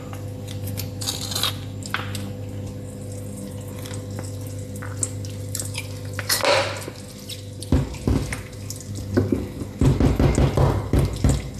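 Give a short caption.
Kitchen sounds of water and cookware.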